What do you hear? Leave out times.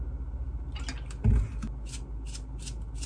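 Kitchen food-prep sounds: scattered sharp clicks and taps as a small seasoning bottle is worked over a tray of salmon, some in quick groups of three or four.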